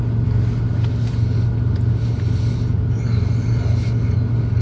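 Kenworth T680 semi-truck's diesel engine idling, a steady low rumble heard inside the cab.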